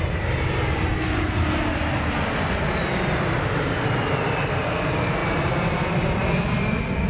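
Jet noise from a four-turbofan KC-135 tanker and two F-16 fighters flying over in formation: a steady, loud rush with a high whine that slowly falls in pitch as they pass.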